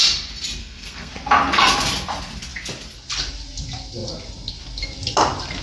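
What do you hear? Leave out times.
Kitchenware being handled: irregular clinks and scrapes of pots, dishes and utensils, coming in bursts.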